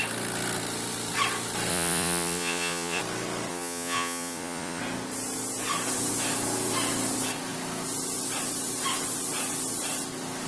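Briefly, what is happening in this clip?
Titan 440 Multi Finish air-assisted airless paint sprayer spraying latex primer: a loud, steady spray hiss that breaks off briefly again and again between passes, over a steady hum.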